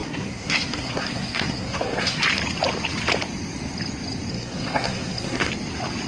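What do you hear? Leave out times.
Footsteps brushing and snapping through tall dry grass and undergrowth, a run of sharp rustles and cracks.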